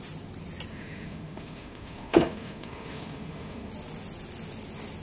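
Besan-battered stuffed green chilli pakoras deep-frying in hot oil, a sizzling crackle that grows stronger about one and a half seconds in. One sharp knock stands out a little after two seconds.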